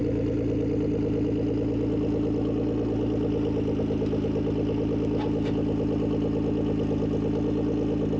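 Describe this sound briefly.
Nissan GT-R R35's twin-turbo 3.8-litre V6 idling steadily through its aftermarket quad-pipe exhaust, the engine still cold with the exhaust steaming.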